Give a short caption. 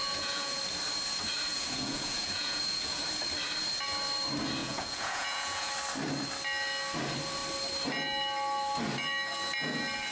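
Sierra Railway No. 3, a 4-6-0 steam locomotive, standing and hissing steam, with a steady whistling edge to the hiss.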